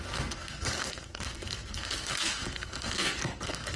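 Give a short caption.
A white plastic mailer envelope being crinkled and torn open by hand.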